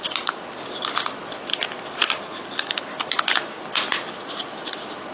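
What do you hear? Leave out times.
Small plastic Thomas the Tank Engine transforming toy being handled, its hinged parts clicking and snapping as they are folded and fitted together by hand. Irregular sharp clicks throughout.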